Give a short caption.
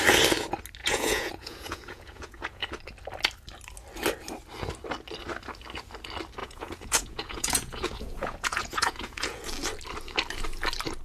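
Close-miked eating sounds: a person chewing and crunching food in a dense run of small clicks and bursts.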